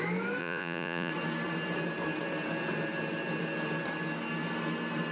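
Stand mixer's motor spinning up to speed with a rising whine, running steadily as its wire whisk beats a honey, egg and sugar batter, then winding down near the end as it is switched off.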